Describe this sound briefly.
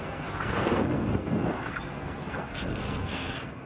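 Dirt bike engine under hard throttle while riding, the revs climbing and dropping repeatedly as it goes through the gears.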